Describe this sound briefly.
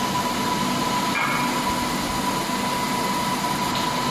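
Fiber laser marking machine running while it marks a machined aluminium motorcycle part.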